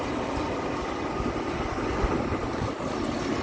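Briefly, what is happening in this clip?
Steady engine and road noise heard from a moving vehicle in street traffic.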